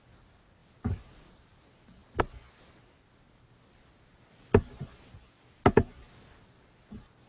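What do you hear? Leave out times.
Clicks and taps on a laptop.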